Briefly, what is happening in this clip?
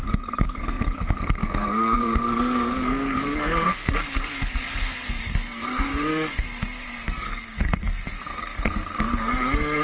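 Dirt bike engine heard from on board while riding a motocross track, its pitch climbing and dropping repeatedly as the throttle opens and closes, over heavy wind buffeting on the microphone.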